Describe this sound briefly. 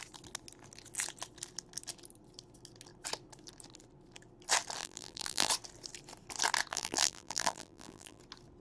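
Foil trading-card pack wrappers crinkling and being torn open by hand, in irregular spells of crackling.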